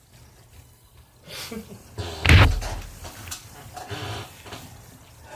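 Handling noise: rustling about one and a half seconds in, then one loud thump about two and a half seconds in, followed by a few lighter clicks.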